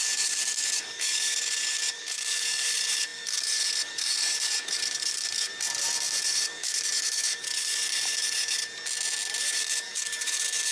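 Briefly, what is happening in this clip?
MIG welding arc from a Longevity MigWeld 140 running .030" ER70S-6 wire on C25 gas, crackling as beads are laid on steel roll-cage tubing. It is stitch welding.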